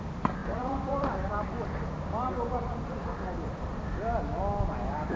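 Tennis racket striking the ball on a serve about half a second in, a single sharp pop, with a few fainter ball knocks later, over a steady low rumble.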